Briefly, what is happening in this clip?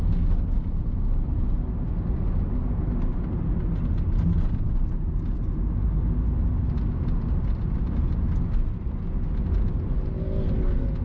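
Cabin sound of a 2001 Honda Capa with its 1.5-litre automatic, on the move: a steady engine drone with low road and tyre rumble heard inside the car.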